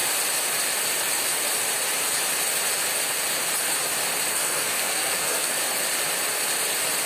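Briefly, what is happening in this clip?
Heavy rain hammering on a corrugated tin roof: a dense, steady patter of drops on the metal sheeting.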